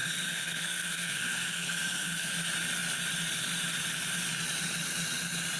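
High-speed dental handpiece running steadily with water spray, a steady high-pitched hiss, as a fine diamond bur preps an implant abutment under water irrigation.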